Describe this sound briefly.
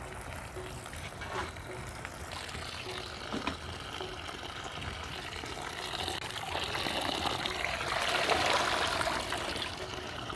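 Water splashing and trickling as lettuce leaves and potatoes are washed, with louder splashes now and then.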